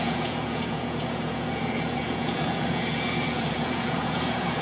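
Steady ballpark crowd murmur from a televised baseball game, heard through a TV speaker with a low hum under it.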